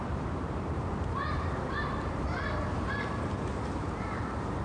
Contención Island Day 21 inner northwest - Walking to the sounds of Contención Island Day 21 Monday January 25th
The Poplars High Street Causey Street Gordon Avenue Hawthorn Road Linden Road
Stand in the grounds of All Saints Church
It is playtime at the nearby school
An insect hotel
six Jackdaws
one black-headed and two herring gulls
one tit
A few people pass
It is windier than on previous days
though still cold
25 January, 10:33